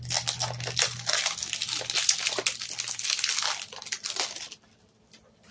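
Product packaging being unwrapped by hand, crinkling and tearing for about five seconds before stopping, with a couple of faint clicks near the end.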